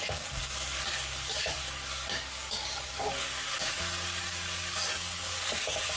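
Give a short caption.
Ground-meat bun filling sizzling in a wok while a metal slotted spatula stirs it, scraping and clicking irregularly against the pan. The sauce is being thickened with cornstarch slurry.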